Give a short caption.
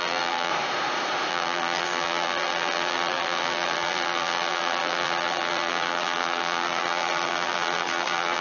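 Metal lathe running, a steady machine hum and whine.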